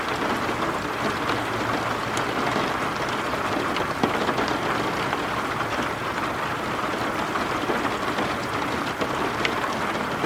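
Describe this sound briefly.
Steady rain falling: an even hiss of rainfall with scattered drop ticks.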